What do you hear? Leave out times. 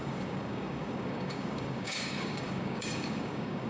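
Light metal clinks of steel bolts being handled and set into the bolt holes of an engine's rear gear housing.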